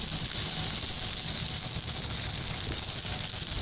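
Steady sizzling hiss of a frying pan still on a portable burner.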